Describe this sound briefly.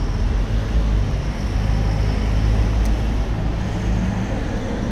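City street traffic.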